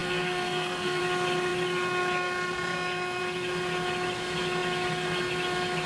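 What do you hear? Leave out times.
CNC router spindle running with a steady whine while its bit mills a pocket in MDF, with a continuous rasp of cutting under it.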